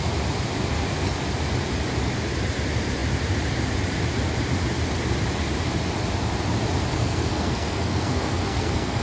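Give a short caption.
Steady, unbroken rush of a rain-swollen river pouring down a waterfall.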